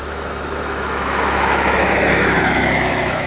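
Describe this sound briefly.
A car passing by on the road.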